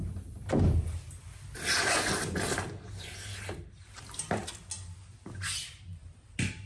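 Irregular handling noises of hand tools on a torch-heated water pipe fitting: a heavy thump about half a second in, a stretch of scraping and rubbing, then a few short sharp knocks.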